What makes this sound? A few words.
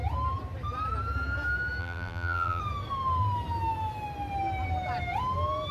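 siren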